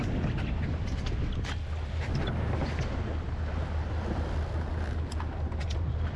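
Fishing boat's engine running steadily at sea, with wind buffeting the microphone and water washing around the hull.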